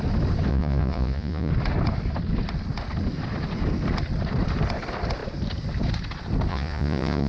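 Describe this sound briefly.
Wind buffeting the microphone of a camera on a mountain bike riding fast down a dry dirt trail, mixed with the rumble and rattle of the tyres and bike over rough ground, rising and falling with speed.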